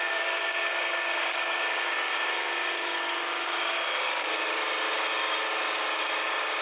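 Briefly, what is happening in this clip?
Hydraulic press running with a steady, even mechanical whir and hiss.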